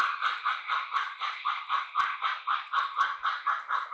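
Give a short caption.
Model steam locomotive running on the layout.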